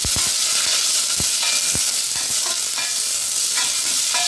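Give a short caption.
Chicken pieces with onion, tomato, ginger and green chili searing in a hot stainless steel pot without water, with a steady sizzle.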